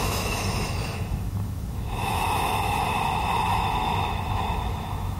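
A person's faint, slow breathing: a short breath at the start, then a long exhale through the mouth beginning about two seconds in and lasting nearly three seconds, a deliberate relaxing breath.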